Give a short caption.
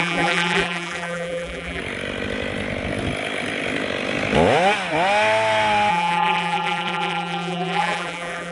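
Two-stroke chainsaw cutting into the trunk of a standing tree during felling cuts.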